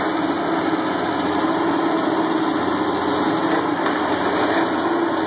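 Caterpillar 330B hydraulic excavator's diesel engine running steadily while it demolishes a wood-frame house, with a few faint knocks from the breaking debris.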